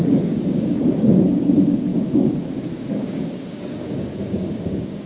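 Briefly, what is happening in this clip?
Thunder rumbling.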